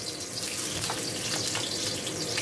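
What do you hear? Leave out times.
Sliced red onion frying in hot oil in a stainless steel wok: a steady sizzling hiss with crackles.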